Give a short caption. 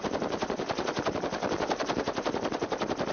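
UH-1 Huey helicopter heard from inside the cabin.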